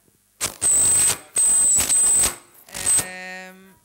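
Loud, harsh bursts of distorted noise with a high whistle in them, over the hall's sound system, three of them, then a short steady buzzing tone near the end.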